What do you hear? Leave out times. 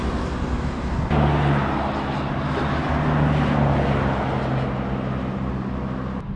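Honda CT125's single-cylinder four-stroke engine running steadily while riding, with wind and road noise.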